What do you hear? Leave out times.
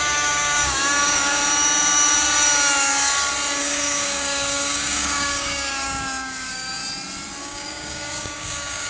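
Align T-Rex 600N nitro RC helicopter in flight. Its glow engine runs continuously, and its pitch rises and falls repeatedly as the helicopter manoeuvres.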